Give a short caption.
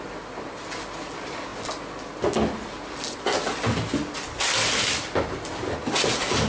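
Sneakers being packed into a cardboard shoebox.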